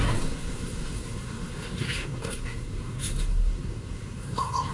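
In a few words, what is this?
knock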